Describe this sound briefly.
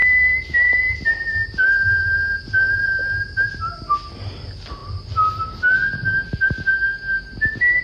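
A person whistling a slow tune, one clear note at a time, stepping up and down between held notes. A steady high insect drone runs behind it, with a few scattered clicks and knocks.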